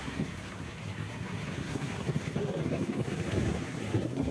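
Motorboat engine running steadily, with wind buffeting the microphone.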